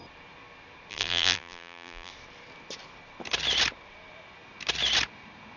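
A camera shutter firing three times, a couple of seconds apart, as full-length photos are taken.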